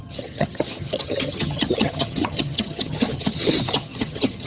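A lidded glass jar of liquid and flower petals being shaken by hand, its contents sloshing and knocking in quick, even strokes.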